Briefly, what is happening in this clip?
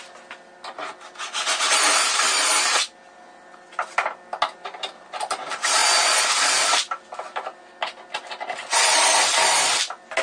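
Cordless drill boring dowel holes into plywood.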